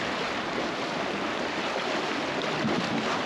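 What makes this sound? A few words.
waves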